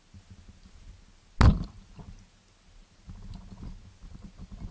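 Speargun fired underwater: one sharp, loud crack about one and a half seconds in. Low, muffled rumbling and small knocks follow as the gun and shooting line move in the water.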